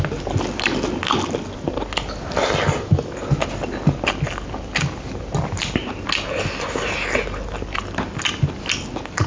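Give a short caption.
Mouth sounds of someone eating rice and chicken curry by hand: steady chewing with many short, wet clicks and smacks.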